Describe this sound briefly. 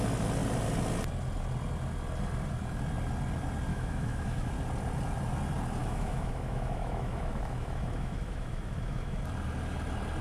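Diamond DA20 light aircraft's piston engine and propeller running steadily at low power while taxiing, heard from inside the cockpit as a loud, low drone. The sound shifts abruptly a couple of times.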